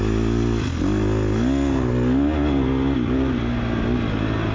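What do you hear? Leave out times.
KTM 250 XC-F dirt bike's single-cylinder four-stroke engine revving hard. Its pitch rises and falls again and again with throttle and gear changes.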